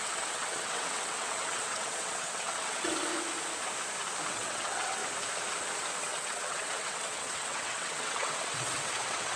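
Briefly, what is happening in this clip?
Steady rush of running water in a polar bear pool, with a few faint knocks.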